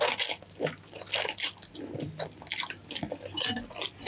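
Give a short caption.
A person eating close to the microphone: wet chewing and slurping, in many short, irregular sounds of uneven loudness.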